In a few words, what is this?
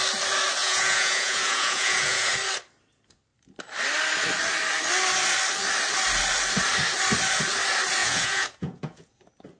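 drill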